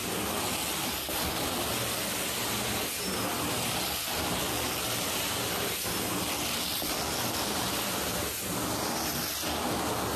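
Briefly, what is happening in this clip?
Carpet-cleaning extraction wand hissing steadily as it sprays and sucks water from the carpet, the sound dipping and swelling in a regular rhythm of strokes.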